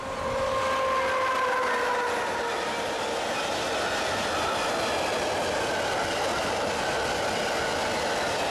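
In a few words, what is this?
freight train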